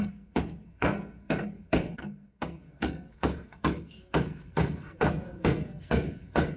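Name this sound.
hammer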